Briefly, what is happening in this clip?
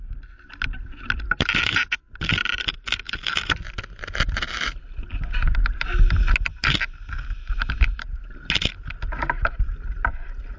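Underwater sound of a scuba diver breathing through a regulator.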